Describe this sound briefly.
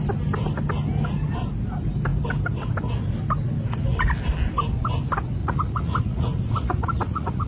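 Japanese bantam chickens clucking in quick, continual clucks.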